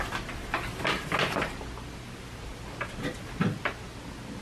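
Light clicks and taps of a plastic water filter and its clear plastic travel case being handled: several sharp ticks in the first second and a half, then a few more, one with a soft thud, about three seconds in.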